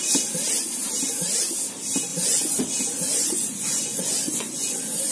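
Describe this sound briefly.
Bicycle pump forcing air through a hose and valve into a sealed plastic bottle, pressurizing it.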